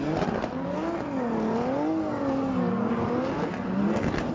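Several drift cars sliding in tandem on tarmac, engines revving up and down with steady tyre noise from the smoking tyres. A few sharp cracks come about half a second in and again near the end.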